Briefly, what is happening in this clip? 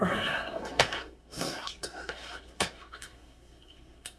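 A metal spoon and chopsticks clinking and scraping against plates and bowls while eating, in scattered sharp clicks.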